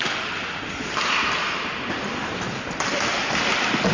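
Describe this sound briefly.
Ice hockey play on a rink: skate blades scraping the ice in a steady hiss.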